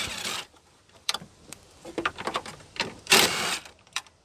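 Cordless impact driver with a 10 mm socket running in two short bursts, at the start and about three seconds in, backing off the side mirror's mounting nuts inside the door, with small metal clicks between them.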